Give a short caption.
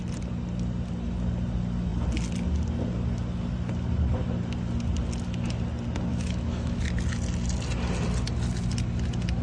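Protective plastic film being peeled off a new car's interior door trim.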